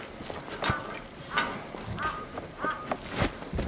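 Polar bear's claws and paws knocking and clanking against the metal bars of its cage as it climbs, in several sharp separate knocks, the loudest one near the end. Short high calls come in between the knocks.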